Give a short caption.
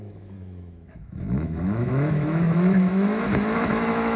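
Turbocharged 2004 Mazdaspeed MX-5 Miata four-cylinder, straight-piped through a side exit, held at high revs while its rear tyres spin and smoke in donuts.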